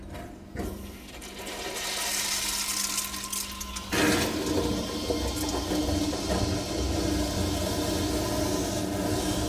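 Acorn vacuum-operated toilet flushing. A hiss builds from about one and a half seconds in, then a sudden louder rush comes about three and a half seconds in and carries on steadily with a low rumble.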